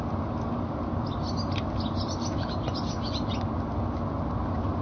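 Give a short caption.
A tabby cat eating from a bowl, with faint chewing clicks over a steady low outdoor rumble.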